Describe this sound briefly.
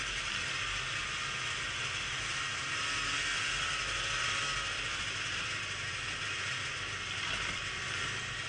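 Snowmobile under way on a snow trail: its engine and track running steadily, with a mechanical clatter.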